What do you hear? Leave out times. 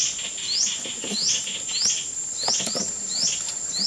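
Hands working a plastic bottle, wooden sticks and a rubber band, making irregular taps, crinkles and rustles.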